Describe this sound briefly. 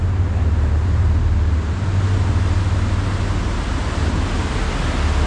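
Steady outdoor city ambience: a constant rumble and hiss of road traffic, with a heavy low rumble throughout.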